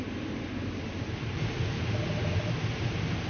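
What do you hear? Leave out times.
Heavy farm machinery running at harvest: a steady, loud low engine drone.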